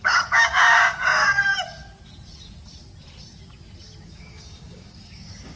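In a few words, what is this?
rooster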